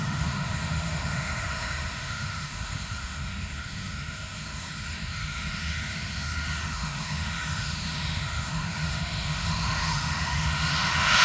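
Embraer Phenom 300's twin Pratt & Whitney PW535E turbofans at takeoff thrust during the takeoff roll: steady jet noise with a high whine, growing much louder near the end as the jet rotates.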